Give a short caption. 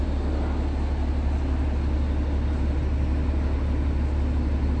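Scania G tractor unit's diesel engine idling steadily at around 600 rpm, heard from inside the cab.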